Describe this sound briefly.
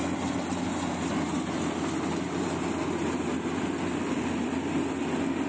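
Engine of a Maxxi Bimo 102 rice combine harvester running steadily, without a break.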